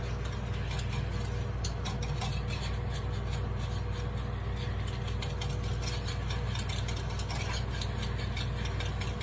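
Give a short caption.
Metal takoyaki picks scraping and clicking rapidly against the takoyaki pan as the balls are turned.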